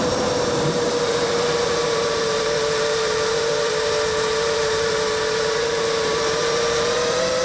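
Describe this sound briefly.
Six Multistar Elite 2204 brushless motors spinning Gemfan three-blade props on a hexacopter in flight, heard from its onboard camera. A steady whine whose pitch drifts lower and higher as the throttle changes, over a constant rushing noise.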